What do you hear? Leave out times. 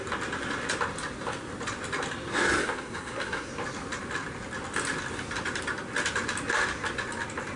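Scattered light plastic clicks and knocks from the handle of a Bissell ProHeat 2X Revolution carpet cleaner being handled and fitted during assembly.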